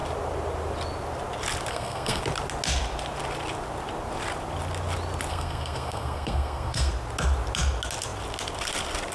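Dead, dry pine branches being snapped off a tree by hand: sharp cracks and snaps, a few around one and a half to two and a half seconds in and a quicker cluster in the second half.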